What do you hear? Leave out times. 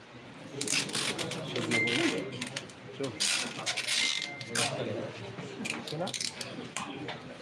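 Pool balls clicking on a billiard table.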